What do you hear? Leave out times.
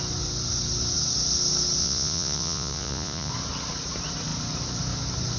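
Steady high-pitched insect chorus droning in the background.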